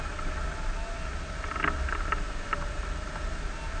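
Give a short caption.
Airflow rushing and buffeting over a wing-mounted camera on a hang glider in flight, a steady low rumble that swells and eases. Scattered sharp clicks and a faint steady whine ride on top.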